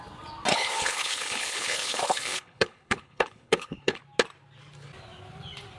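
A loud, even hiss for about two seconds. Then a cleaver chops lemongrass on a wooden chopping board with about six sharp strikes in quick succession.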